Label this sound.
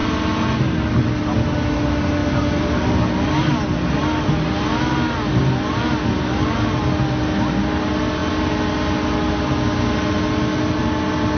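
hovercraft engine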